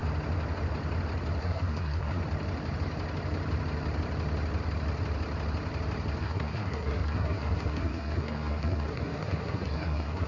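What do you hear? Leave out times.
Steady low drone of heavy idling engines and cargo-handling machinery on a container terminal quay.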